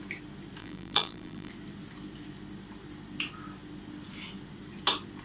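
Fork clinking against a plate three times, about two seconds apart, as food is scooped up to eat.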